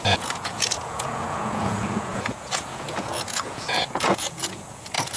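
Irregular metallic clicks and clinks of a 12 mm wrench loosening and backing out the two bolts that hold a Duramax fuel filter housing, with some scraping noise in the first half.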